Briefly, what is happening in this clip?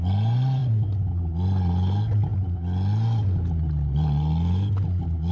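A LuAZ off-roader's engine revving hard while the vehicle is stuck in mud, its rear wheel spinning and churning the mud.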